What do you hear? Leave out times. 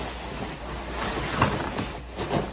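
Fabric rustling of a camouflage uniform jacket being pulled on, with a few short scuffs.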